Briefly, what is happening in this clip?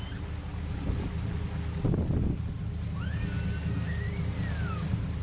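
Motorboat under way: the engine runs with a steady low hum while water rushes along the hull and wind buffets the microphone.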